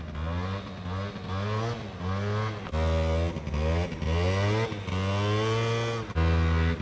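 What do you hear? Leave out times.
50cc scooter engine revved up and down again and again, its pitch rising and falling with each throttle opening as the rider lifts the front wheel into wheelies.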